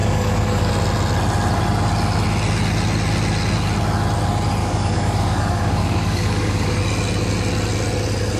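Combine harvester running steadily at working speed: a loud, even engine hum with a steady whine of machinery over it.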